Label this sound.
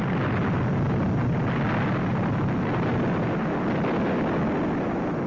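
explosion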